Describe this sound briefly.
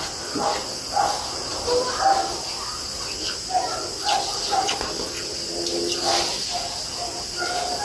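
Soft, scattered mouth and hand sounds of two people eating with their fingers: chewing, lip smacks and fingers working through rice and grilled chicken. Underneath runs a faint, steady high-pitched hum.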